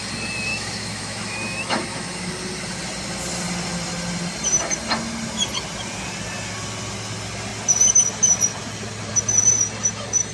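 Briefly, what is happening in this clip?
Heavy diesel engine of a JCB tracked excavator running with a steady low drone as it works its hydraulic arm beside a tipper truck.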